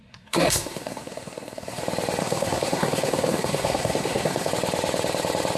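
Ingersoll Rand 24-gallon belt-driven air compressor switched on at its pressure switch and starting up: a loud jolt about half a second in, then the electric motor and piston pump running with a fast, even beat that grows louder and then holds steady. It cuts off suddenly near the end.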